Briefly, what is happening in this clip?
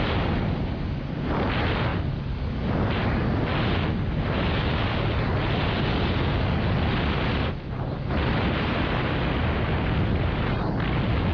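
KTM EXC 450 enduro bike's single-cylinder four-stroke engine running while riding, loud and rough, mixed with wind on the camera microphone.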